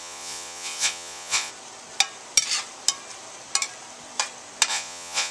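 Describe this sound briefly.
Metal spoon clinking and scraping against a metal pot while chicken and vegetables are stirred in hot grease.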